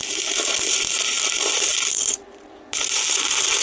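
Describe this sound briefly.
Stick-welding arc from a 6013 electrode on thin square steel tube, crackling in repeated bursts as the arc is struck and broken again and again.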